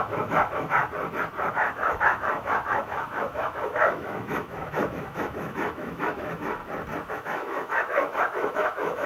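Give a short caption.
Hand stone rubbed back and forth over a flat grinding stone, grinding millet into flour.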